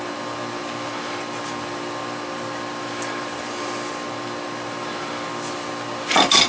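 Two sharp clatters close together near the end as an adjustable wrench is picked up off a cluttered workbench, over a steady background hum.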